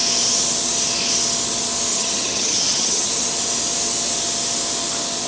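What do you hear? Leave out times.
Airbrush hissing as it sprays thinned detail white paint in long continuous passes.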